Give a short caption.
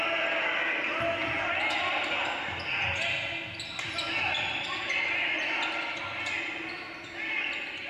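Game sounds in a large gym: a basketball being dribbled on a hardwood floor among indistinct calls from players and spectators.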